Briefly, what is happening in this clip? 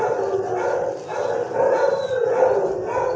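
Several shelter dogs barking and howling in overlapping calls without a break.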